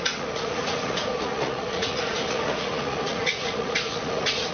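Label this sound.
wok spatula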